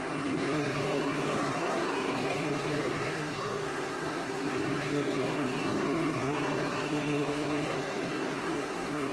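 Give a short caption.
Hoover Windtunnel Anniversary Edition bagless upright vacuum (U5786-900) with a 12 amp motor, running with a loud, whiny, high-pitched motor sound.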